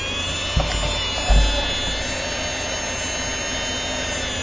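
JosLove electric nail drill (e-file) handpiece running with a steady high electric whine. Its pitch rises a little near the start as the speed is turned up. Two soft low thumps come about a second in.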